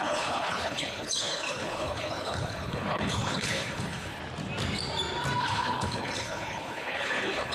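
Basketball game play on a hardwood court: a ball bouncing, sharp high sneaker squeaks and players' voices calling out in the gym.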